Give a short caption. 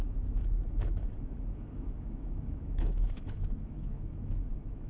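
A car driving along a road, heard from inside the cabin: a steady low rumble of road and engine noise.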